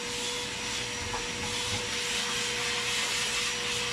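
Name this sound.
vacuum cleaner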